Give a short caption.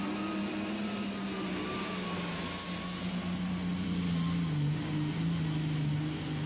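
Turbocharged diesel engine of a Case IH Magnum super stock pulling tractor at full throttle, dragging the weight-transfer sled down the track. The engine note holds steady.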